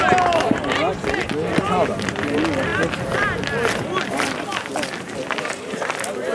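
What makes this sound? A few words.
crowd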